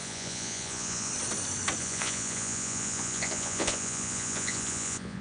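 Hot air rework station blowing a steady hiss at high airflow, cutting off suddenly about five seconds in, with a few faint ticks of tools.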